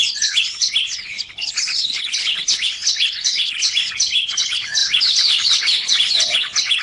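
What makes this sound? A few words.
songbird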